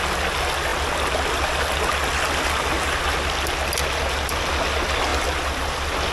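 Small creek running steadily, a constant hiss of flowing water. A few brief clicks come around the middle and one more near the end.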